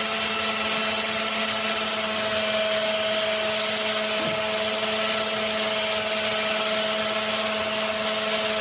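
Handheld angle grinder running steadily while cutting hair: a constant loud hiss with an even whine, no change in speed.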